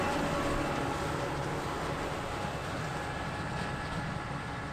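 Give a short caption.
Case IH Axial-Flow combine harvester on tracks driving along a farm track, its engine and running gear running steadily with a few steady tones over a broad rumble.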